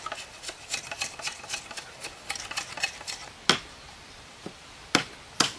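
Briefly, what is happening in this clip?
Wood being sawn by hand.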